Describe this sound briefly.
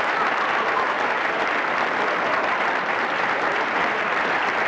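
Steady applause from a large audience.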